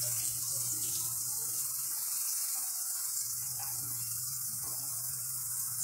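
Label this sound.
frying oil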